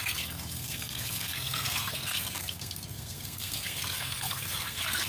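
Water pouring from a hose over fish pieces being rubbed clean by hand, a steady trickle with small irregular splashes.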